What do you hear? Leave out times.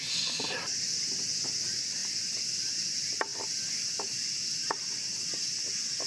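Kitchen knife slicing garlic cloves on a wooden cutting board: scattered sharp taps.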